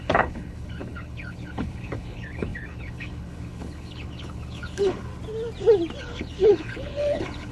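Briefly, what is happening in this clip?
Young chickens peeping and clucking: thin high peeps throughout.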